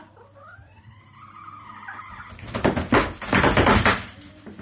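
A silkie chicken gives a drawn-out squawk, then jumps and flaps its wings, landing in dry wood shavings in a plastic pet bed, with a loud burst of wing flapping and rustling about halfway through.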